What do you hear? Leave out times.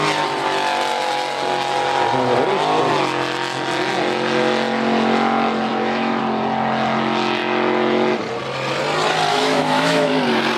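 High-horsepower mud race truck engine running hard at full throttle, its pitch rising and falling as the driver gets on and off the gas.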